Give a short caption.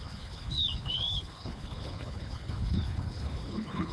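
Savanna ambience.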